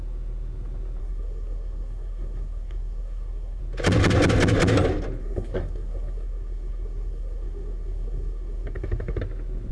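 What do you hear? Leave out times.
MK-19 40 mm automatic grenade launcher firing bursts of rapid shots.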